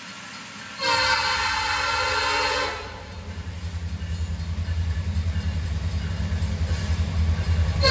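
A CN diesel freight locomotive's multi-tone air horn sounds a long blast about a second in, then the locomotives' low engine rumble grows louder as the train approaches, and the horn sounds again near the end.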